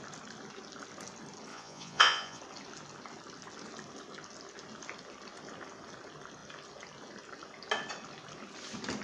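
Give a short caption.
A pan of okra and chicken stew simmering on a gas stove, with a steady bubbling hiss. Several sharp clinks of cookware against the pan come through.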